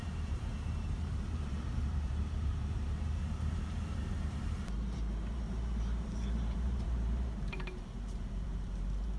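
Campervan engine and road noise heard from inside the cab, a steady low rumble. About halfway through it shifts lower as the van slows into a car park.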